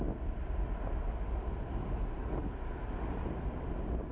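Boeing 767-300ER's jet engines heard as a steady low rumble after touchdown, as the airliner rolls out on the runway.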